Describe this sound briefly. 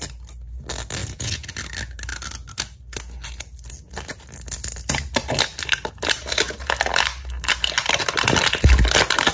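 Plastic wrapper being crinkled and torn off a 5 Surprise toy ball, in a long spell of crackling and ripping.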